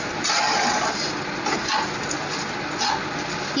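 A spatula stirring and scraping grated coconut cooking with sugar in a kadhai: a longer scrape about half a second in, then single scrapes against the pan near the middle and again later.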